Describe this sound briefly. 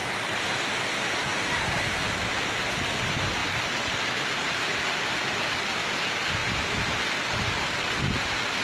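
Water pouring steadily into concrete trout-farm tanks, a constant rushing splash.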